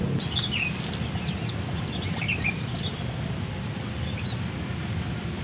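Small birds chirping in short bursts of quick, twittering calls, several times over a few seconds, above a steady low background rumble.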